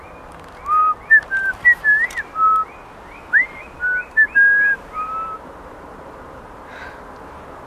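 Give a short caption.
A woman whistling a calling tune of short notes, some sliding up or down, in two runs.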